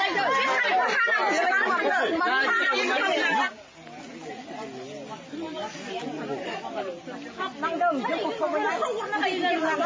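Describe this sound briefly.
Several people talking at once, voices overlapping.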